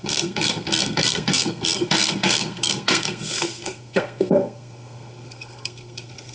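Socket ratchet clicking quickly, about five clicks a second, as it backs out a shoulder bolt, followed by a couple of separate clicks about four seconds in.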